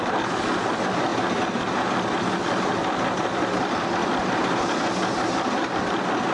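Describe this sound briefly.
SXA55 CNC H-beam bevelling machine running, its spindle cutter milling a bevel into the edge of a steel beam flange: a loud, steady mechanical grinding noise.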